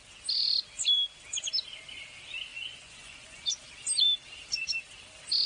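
Songbirds chirping in a morning scene: a scatter of short, high chirps and whistles, with a brief high trill about half a second in and another near the end.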